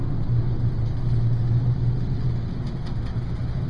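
Steady low drone of a research ship's engines and machinery, heard inside the vessel. A few faint clicks come about three seconds in.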